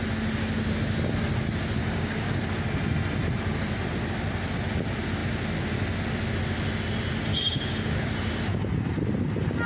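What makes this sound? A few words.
traffic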